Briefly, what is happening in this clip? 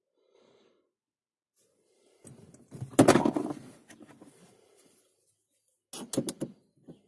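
Handling noise from a metal gear knob and its plastic adapter being moved about by hand at the gear lever.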